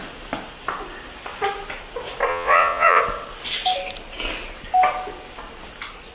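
Short, high whimpering calls and squeaks from a dog and a baby monkey at play, a quick run of them about two and a half seconds in and a few single ones after, with light clicks in between.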